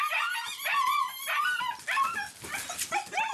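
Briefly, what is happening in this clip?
German shepherd puppies yipping and whining at play.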